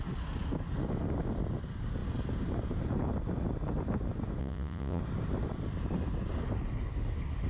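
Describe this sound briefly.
Wind buffeting the microphone of a camera on an electric bike riding fast downhill: a loud, uneven low rumble and rush with no clear tones.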